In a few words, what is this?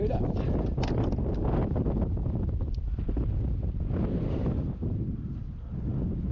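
wind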